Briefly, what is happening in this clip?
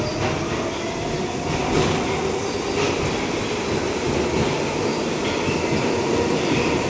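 R62A subway car standing at a platform with its doors open and equipment humming.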